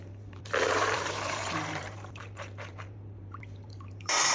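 Soaked chickpeas and their soaking water poured into a plastic colander basket set in a bowl, the water draining through. A few light clicks follow, and a second, louder pour starts near the end.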